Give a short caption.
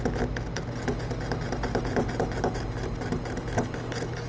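Irregular small clicks, taps and scratches of tools and parts being handled while a smartphone is worked on at the bench, over a steady low electrical hum.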